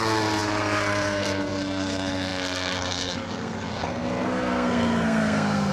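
Pre-1983 endurance racing motorcycles passing at speed with their engines at high revs. The pitch falls as one goes by, and about three and a half seconds in another bike sweeps past, its pitch rising and then falling.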